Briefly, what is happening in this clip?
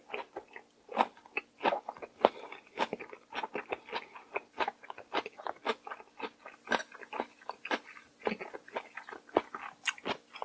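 Close-miked chewing and biting of raw seafood from a bowl of mulhoe (cold spicy raw-fish soup), a rapid run of small crisp clicks.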